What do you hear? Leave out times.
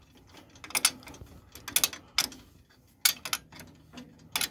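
Adjustable wrench clinking on a nut of a steel cultivator mounting clamp as it is worked and reset on the nut: a series of sharp, irregular metallic clicks.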